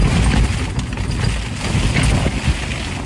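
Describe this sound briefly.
Aluminium foil food tray being lifted and handled on a table.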